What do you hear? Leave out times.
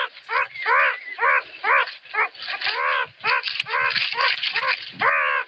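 Meerkat pup giving its continuous begging call.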